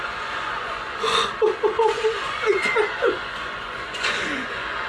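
A man's nervous laughter: a quick run of short chuckles about one and a half seconds in, muffled behind his hand, led in by a sharp breath.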